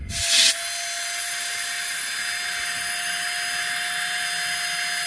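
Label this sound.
hiss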